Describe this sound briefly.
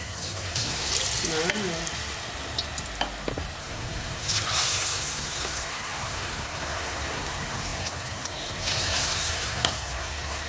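Batter-coated potato pieces deep-frying in hot oil: a steady sizzle that swells several times, with a few light clicks.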